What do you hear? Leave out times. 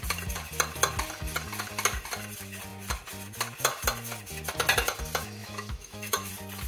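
Stiff bottle brush scrubbing the inside of a stainless steel mug, quick repeated scratchy strokes against the metal wall and bottom, working tea stains off.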